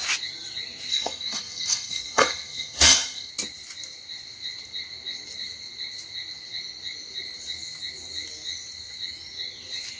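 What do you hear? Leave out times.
Steady high insect trilling, broken by sharp knocks of wood being chopped for kindling.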